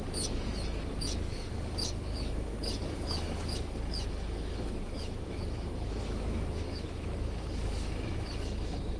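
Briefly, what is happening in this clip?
Boat motor running with a steady low hum while the boat cruises.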